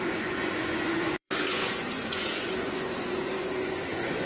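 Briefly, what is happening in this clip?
Upright vacuum cleaner, the Workhorse, running steadily over carpet, a continuous motor drone with a steady hum.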